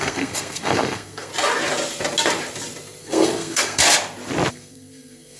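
Kitchen utensils and pots being handled: irregular knocks and clatter, several sharp ones in the middle, then a brief lull near the end.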